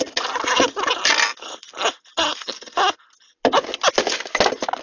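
Dry, papery yellow-onion skin crackling and tearing as it is peeled off with a knife. An irregular run of crisp crackles, with a brief silent break a little past the middle.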